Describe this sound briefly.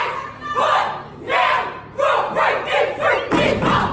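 A step team shouting a chant together in short phrases, punctuated by stomps and claps on a wooden stage, over crowd noise.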